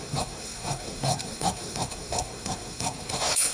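Tailor's shears snipping through cotton-poly dress fabric on a cutting table, a faint steady rhythm of about two or three cuts a second. Near the end come two sharp metallic clicks close together, then a soft rustle of fabric.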